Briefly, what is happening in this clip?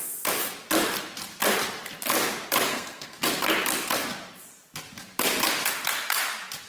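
A group performing hand percussion in unison: rhythmic slaps, taps and claps in repeated patterned phrases broken by short pauses.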